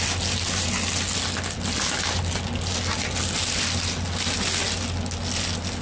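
Parcel packaging crinkling and rustling as it is opened by hand, in irregular bursts, louder about two seconds in.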